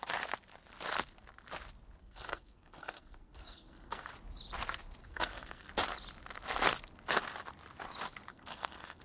Walking on gravel
Recorded with ZOOM H1. Walking on the gravel on my parking lot. Birds can be heard in the background.
stones, walking, birds, gravel, ambient, shoes, field-recording